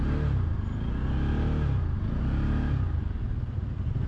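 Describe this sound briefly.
Motorcycle engine revving up again and again.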